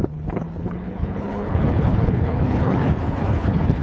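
BMW Z4 3.0's straight-six heard from inside the cabin on the move: a steady engine hum that cuts away suddenly about a quarter second in, then low road and wind rumble with a faint rising engine tone underneath.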